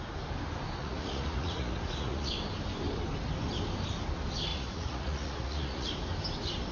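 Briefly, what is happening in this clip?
Outdoor ambience of small birds chirping again and again over a steady low rumble.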